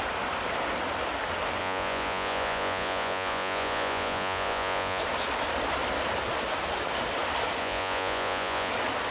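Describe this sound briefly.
River water rushing steadily over shallow gravel bars and riffles, a continuous even rush with no breaks.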